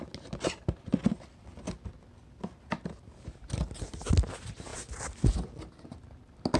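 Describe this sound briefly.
Packaging being handled and opened by hand: irregular rustling, crinkling and tearing with scattered knocks.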